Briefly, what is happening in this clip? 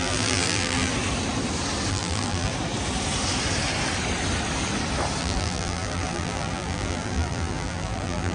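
Wet city street ambience: a steady hiss of rain and passing traffic on wet road.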